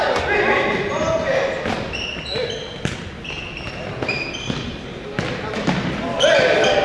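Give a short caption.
Indoor futsal play on a hardwood gym floor: shoes squeaking in short chirps, the ball being kicked with sharp thuds, and players shouting to each other, all echoing in the hall.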